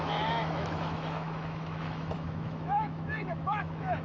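Motorboat engine running at a steady speed with a constant low hum, over the rushing wash of its wake water.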